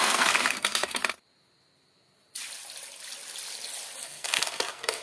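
Clam shells clattering and rattling against each other as they are washed in a perforated plastic basket, then water pouring steadily onto clams in a bowl, with more shell clacks near the end.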